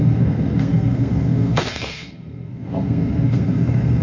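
Old drop-pit jack running under load as it moves a locomotive's pilot wheelset, a steady low mechanical drone. About two seconds in there is a short sharp hiss and the drone stops for under a second, then it starts again.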